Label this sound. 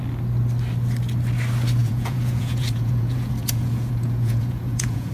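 hum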